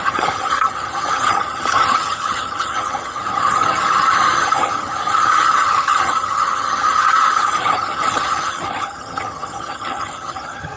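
Skis sliding and carving through snow: a hiss that swells and fades with each turn. A single sharp click about half a second in.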